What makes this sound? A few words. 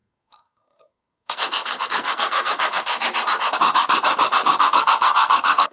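sandpaper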